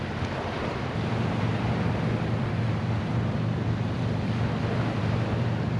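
Small waves washing and lapping onto a sandy shoreline, a steady rushing wash, with a low steady hum underneath.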